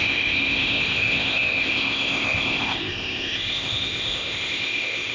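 Toy 3.5-channel RC helicopter flying, its small electric motors and rotors giving a steady high whine that starts up at once. The pitch drops slightly about three seconds in.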